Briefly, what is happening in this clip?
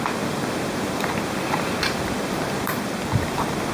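Scattered clicks and taps of a small Apple earphone case being handled and opened by hand.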